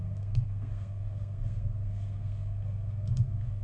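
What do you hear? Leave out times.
Scattered clicks of a computer mouse and keyboard, a few sharp taps spread irregularly, over a steady low hum.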